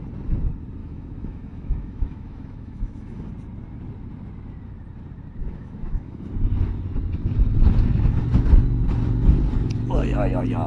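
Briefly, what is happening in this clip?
Motorcycle engine running at steady road speed, heard from the rider's own bike, with short gusts of wind rumbling on the microphone.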